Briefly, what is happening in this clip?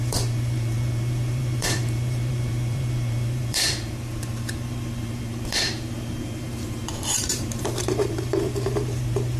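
A thin-walled 3D-printed PLA plastic ring squeezed and flexed by hand.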